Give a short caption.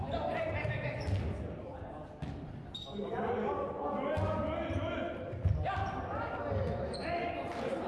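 Players' voices calling and shouting in a large, echoing sports hall, with several sharp thuds of a Faustball being struck by fists and arms and bouncing on the hall floor.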